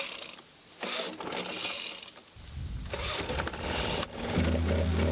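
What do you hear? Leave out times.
Backpack leaf blower engine starting: a few rasping bursts.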